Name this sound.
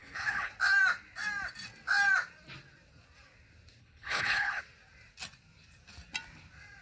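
crow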